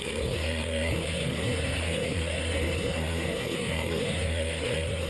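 FPV quadcopter's brushless motors and propellers starting up suddenly, rising in pitch for a moment, then spinning at a steady idle with the drone still on the ground. Heard close up through the drone's own onboard camera.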